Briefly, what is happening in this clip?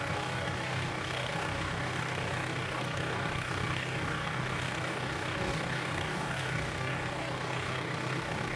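Engine of a yellow tractor-loader running steadily as it drives with a front snow-plow blade.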